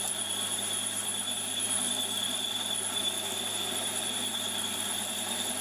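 Warco lathe running while a 17 mm twist drill cuts into aluminium bar, throwing off long ribbons of swarf. A steady, loud machining noise with a high whine held over it, a bit of a racket.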